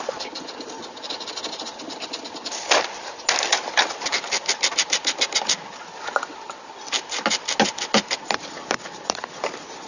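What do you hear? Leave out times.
Hand-tool work on dry earth.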